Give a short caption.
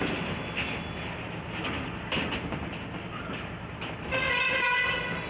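A horn blowing on one steady pitch.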